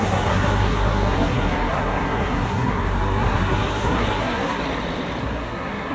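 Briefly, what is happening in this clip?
A motor vehicle passing along a village road.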